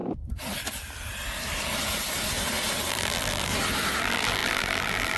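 Ougist aerosol car fire extinguisher going off in a fire, starting suddenly about half a second in and discharging with a loud, steady rushing hiss as its suppressant cloud puts out the flames.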